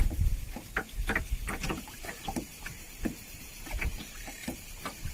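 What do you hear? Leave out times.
Water slapping and knocking against the side of a small metal fishing boat: irregular light knocks and clicks.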